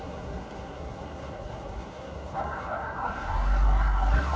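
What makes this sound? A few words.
siren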